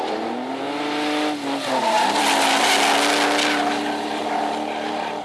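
Engines of two drift cars held at high revs in a tandem slide, one of them a BMW E30 fitted with an E39 M5 V8, with tyres screeching. The engine pitch falls and climbs again about one and a half seconds in, and the sound is loudest through the middle before dropping away near the end.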